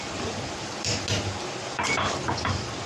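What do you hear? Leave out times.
A metal spoon stirring thick tomato paste in a cooking pot, clinking and scraping against the pot in irregular knocks.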